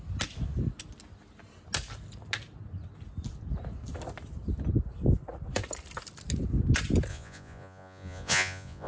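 Golf club striking the broken pieces of a Bissell steam mop on the ground: about seven sharp cracks at irregular intervals, with duller thuds and scuffs between them.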